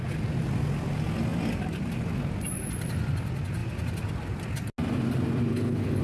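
Martabak frying in oil on a flat iron griddle, with light crackling and spattering of the oil over a steady low rumble. The crackling is thicker in the second half, and the sound drops out for a moment about five seconds in.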